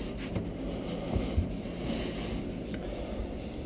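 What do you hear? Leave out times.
Soft rubbing and handling noise of a cloth wiping kitchen cabinet fronts.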